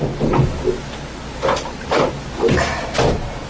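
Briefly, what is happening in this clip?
A series of short knocks and clatters from a wooden bathroom cabinet door being opened and shut and small toiletries being handled and set down.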